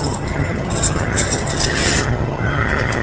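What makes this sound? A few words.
knife on wood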